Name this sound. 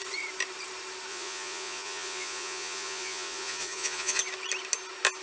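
wooden spoon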